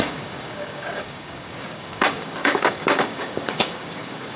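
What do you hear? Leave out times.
Clicks and taps of a compact disc being handled at a disc player.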